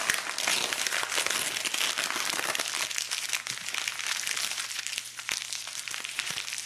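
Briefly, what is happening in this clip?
Thin phone book pages being crumpled by hand into balls.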